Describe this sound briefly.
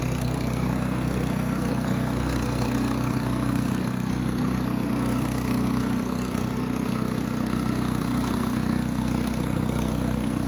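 Gasoline engine of a Central Machinery bandsaw sawmill running at a steady speed while the band blade cuts through a timber cant.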